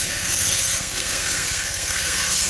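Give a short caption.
Garden hose spray nozzle hissing as a water jet washes down a plywood cutting table.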